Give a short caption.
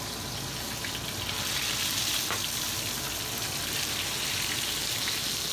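Whole menpachi (soldierfish) frying in hot oil in a pan.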